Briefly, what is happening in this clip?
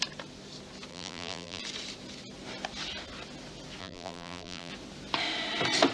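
Soft scattered clicks and paper handling over a low steady hum.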